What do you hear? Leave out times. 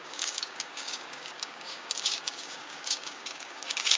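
Plastic candy bags of Hershey's chocolates crinkling and crackling as they are handled, torn open and emptied, with bits of foil wrapper. It comes in bursts.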